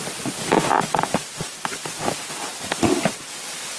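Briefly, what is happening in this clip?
Scattered sharp clicks and rustling.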